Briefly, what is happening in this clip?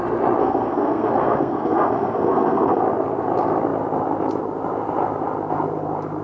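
Mi-8 military helicopter flying past, its rotor and engines heard as a steady rushing drone.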